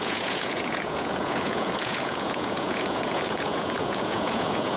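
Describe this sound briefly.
Small screw-on gas canister stove burning at full flame, giving a steady hiss, with a few sharp clicks and ticks scattered through.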